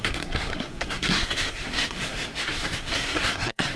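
Dry twig wreath and jute rope rustling and crackling under the hands as the rope is pushed through the woven twigs, a run of small scratchy clicks. The sound cuts out for an instant near the end.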